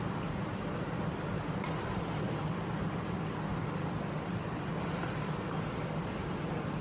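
Meat sizzling on a tabletop gas grill pan, an even hiss over a steady low hum.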